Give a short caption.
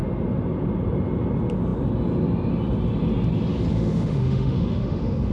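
Steady rumble of a car driving at road speed: engine and tyre noise.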